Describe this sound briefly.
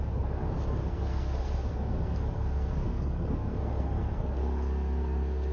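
The Folkboat's engine running steadily under power, a loud, even low drone.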